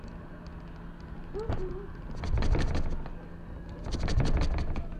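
Two bursts of rattling, knocking and rumbling handling noise, as the camera is shaken hard to fake an earthquake. A short squeak comes about one and a half seconds in.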